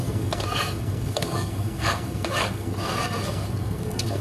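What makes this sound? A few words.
stirring pan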